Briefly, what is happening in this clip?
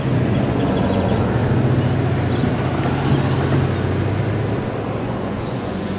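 Freight train of autorack cars rolling away on the rails.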